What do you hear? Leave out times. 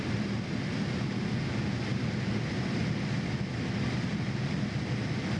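Steady cabin noise of a Boeing 787-8 in flight, heard from a window seat: the low, even drone of airflow and its Rolls-Royce Trent 1000 turbofans, with a faint steady hum.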